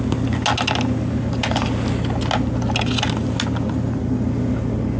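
Scattered sharp clicks and taps of AA batteries being handled in the plastic battery compartment of a Meike FC-100 ring flash controller, over a steady low hum.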